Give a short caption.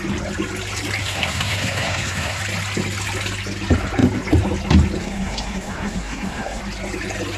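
Water running steadily into a koi pond, with koi splashing at the surface as they feed on floating pellets.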